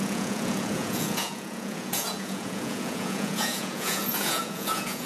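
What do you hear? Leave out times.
Demolition of a concrete building by an excavator fitted with a hydraulic breaker. The machine's engine runs steadily under load, while concrete cracks, crashes and falls as rubble in irregular bursts.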